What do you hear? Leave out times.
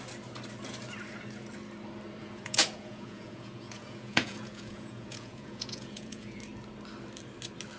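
Handling of a smartphone during back-glass prying: a few sharp clicks and light ticks as a thin metal opener and a playing card are worked into the phone's edge.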